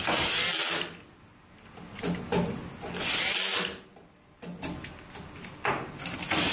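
Cordless drill/driver run in three short bursts about three seconds apart, driving screws into terminal-block clamps, with small clicks and taps of hand tools and wires between the bursts.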